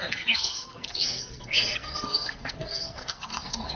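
A bird chirping: about six short high calls, evenly spaced, repeating about every two-thirds of a second.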